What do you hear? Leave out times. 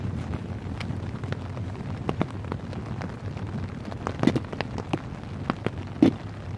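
Steady rain pattering on a tarp shelter, a dense hiss full of scattered small ticks of drops.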